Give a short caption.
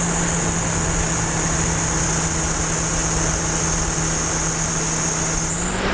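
John Deere combine harvester engine running with the bay open.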